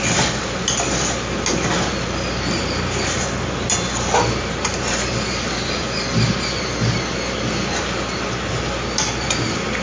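Metal spatula stirring thick chutney in a steel kadai, scraping the pan, with a handful of sharp clinks of metal on metal over a low steady hiss.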